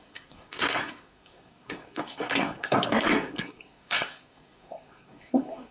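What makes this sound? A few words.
makeup containers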